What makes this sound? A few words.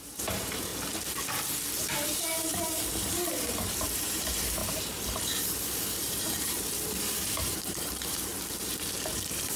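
frying food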